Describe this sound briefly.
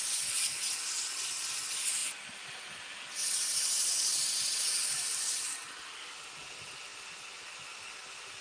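Abrasive paper held against a wooden vase spinning on a lathe.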